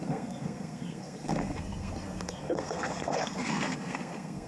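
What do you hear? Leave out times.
Rustling and handling noise close to a chest-mounted camera as a just-landed small bass and a baitcasting rod are handled.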